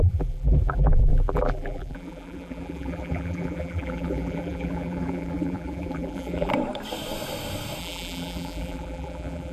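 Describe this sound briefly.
Muffled underwater sound heard through a GoPro's waterproof housing.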